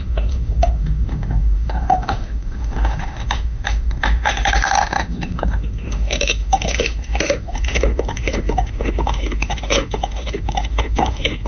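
Golden retriever chewing a purple sweet potato: irregular wet crunching and clicking bites, with a denser burst of crunches about four and a half seconds in. Near the end it cuts off abruptly to a louder, different sound.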